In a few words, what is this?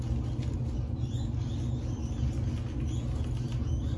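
rat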